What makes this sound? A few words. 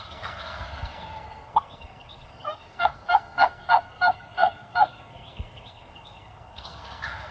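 wild turkey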